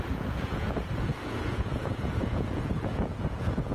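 Moving bus heard from inside: a low engine and road rumble, with frequent rattles and knocks from the bodywork.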